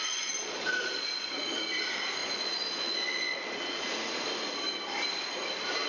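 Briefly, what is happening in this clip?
R62A subway train pulling out around the tight Old South Ferry loop curve, its steel wheels squealing against the rail in several high, steady pitches over the rumble of the passing cars.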